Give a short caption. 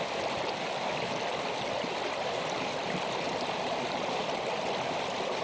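Snowmelt stream flowing steadily over rocks, a constant rippling of water.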